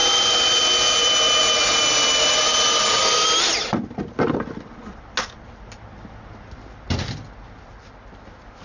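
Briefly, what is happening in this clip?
Milwaukee M18 dual-battery chainsaw with a .325 Frostbite chain cutting hardwood: a short blip of the trigger.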